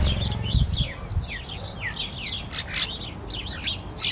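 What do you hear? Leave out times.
A flock of sparrows chirping without a break: many quick, high chirps overlapping one another.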